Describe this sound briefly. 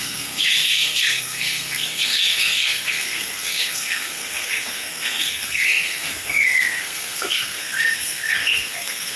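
Steady rain hissing down on paving and garden leaves.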